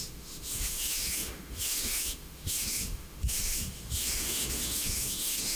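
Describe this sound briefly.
Two palms rubbing together close to a microphone.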